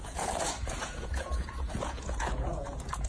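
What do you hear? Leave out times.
Golden retriever chewing, with small irregular bites and clicks; after a brief dropout, a golden retriever crunching a dry block of instant noodles in irregular crisp crunches.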